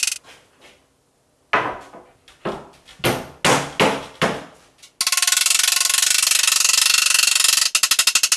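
About six hard knocks on the wooden dovetailed case, each ringing briefly, then a small handheld tool scrubbed quickly back and forth along the dovetail pins, first as a continuous scratchy rasp and then as fast, even strokes.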